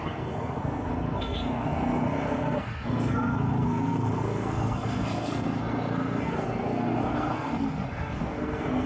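Busy road traffic: a large coach bus passing close by with its engine running, amid a steady stream of motorcycles and cars.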